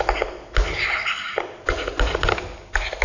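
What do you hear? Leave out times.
Pen stylus tapping and scratching on a drawing tablet while small dots, circles and letters are drawn: about a dozen irregular sharp taps, with faint scratchy strokes between them.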